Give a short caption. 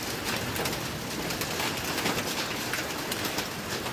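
Rain mixed with small hail pattering densely on an outdoor tiled floor, a steady hiss of countless fine impacts.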